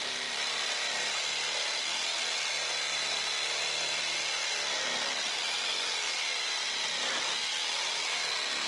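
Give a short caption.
Electric jigsaw cutting through a wooden board, its motor running steadily with a high whine.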